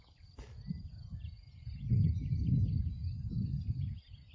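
Outdoor ambience with gusts of wind buffeting the microphone, heaviest from about two seconds in, over a steady high insect buzz and faint bird chirps.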